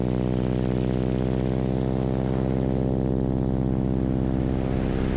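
Boeing Stearman biplane's radial engine running steadily at constant power in flight, heard close up from the wing with the rush of the slipstream over it.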